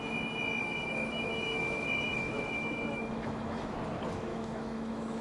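Tram wheels squealing against the rails in a steady, high-pitched tone for about three seconds, then cutting off. A thinner, higher whine starts near the end, over a steady street rumble.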